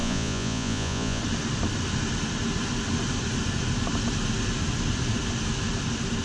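Steady rush of air streaming over a sailplane's canopy and fuselage in gliding flight, heard inside the cockpit: an even hiss that holds level throughout.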